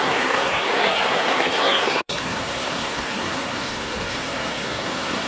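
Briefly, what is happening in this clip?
Spring-fed stream rushing and splashing over rocks in a small cascade, a steady water noise.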